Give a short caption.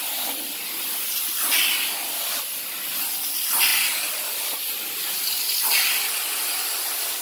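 Carpet-cleaning extraction wand drawing over wet carpet: a steady hiss of spray and suction, water being pulled up through the wand.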